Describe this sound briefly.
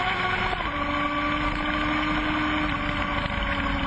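Kawasaki ZX-12R's inline-four engine under way on a track. Its pitch climbs.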